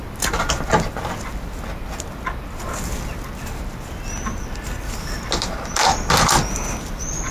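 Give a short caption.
Paper raffia yarn crackling and rustling in the hands as the yarn ends are tucked in with a crochet hook.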